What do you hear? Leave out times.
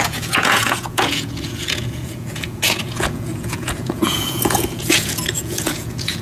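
Irregular light clicks and taps of small metal lock parts and tools being handled and set down on a workbench mat.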